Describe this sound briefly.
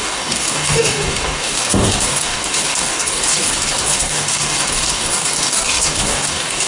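Water trickling and pattering.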